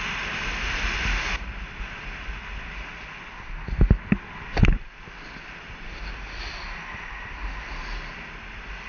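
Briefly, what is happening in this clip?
Snowboard sliding and carving down a groomed slope: the board's edges hiss and scrape on packed snow, with wind rushing over the camera microphone.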